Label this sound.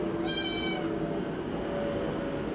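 cat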